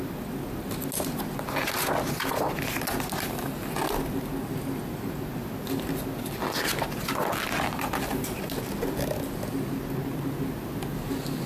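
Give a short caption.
Glossy pages of a large hardcover art book being turned by hand: paper rustling and crackling in four short bursts, over a steady low hum.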